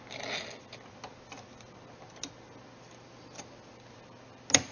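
Metal hardware on a walk-behind floor scrubber's squeegee assembly being handled during blade refitting: a soft rustle, a few light clicks, then one sharp snap near the end as the latch and banding are closed.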